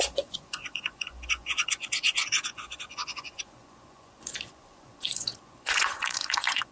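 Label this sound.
scraping and tap water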